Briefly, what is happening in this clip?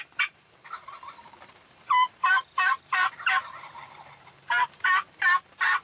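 Turkey calling.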